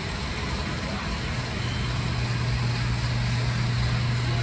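A steady low hum over an even background noise, growing louder about two seconds in.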